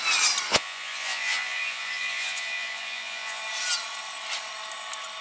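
Light wooden clattering and knocking as the wooden truss fuselage frame is handled and turned over, ending in a sharp knock about half a second in. Then a steady hum of several even tones with light taps.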